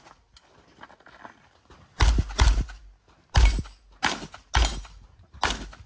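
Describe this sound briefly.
Competition pistol firing fast pairs of shots in several strings.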